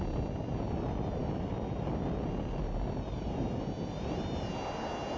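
Airflow buffeting the microphone in paraglider flight: a steady low rumbling wind noise. A faint high whine wavers in pitch above it.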